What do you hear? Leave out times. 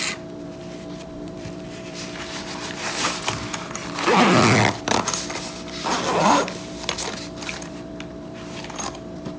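Zipper of a fabric pencil case pulled in several short strokes, with mechanical pencils clicking and rattling against each other as they are handled in the case.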